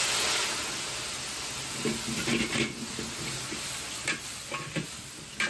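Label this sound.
wok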